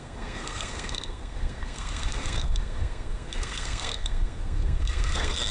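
Spinning fishing reel being cranked in several short spells, its gears whirring and ticking, as a hooked fish is reeled in against a hard-bent rod. Wind rumbles on the microphone underneath.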